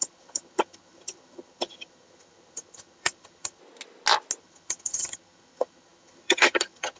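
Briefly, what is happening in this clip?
Irregular light metallic clicks and clinks of small contactor parts, such as contact plates, springs, washers and the nut, being taken off an Albright solenoid's brass rod in a bench vise and handled.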